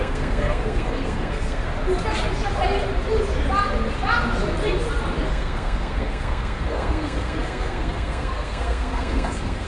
Koblenz, main station, Deutschland - Koblenz Hbf
Arguments at the bus station in front of the main station Koblenz. Binaural recording.